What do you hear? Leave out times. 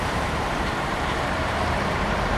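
Heavy diesel trucks running and driving slowly through a yard with a steady low engine rumble.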